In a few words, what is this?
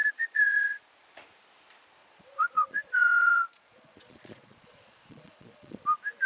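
puppy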